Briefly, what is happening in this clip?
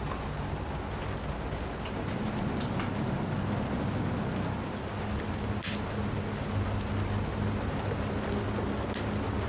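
Steady rain over a low, even hum.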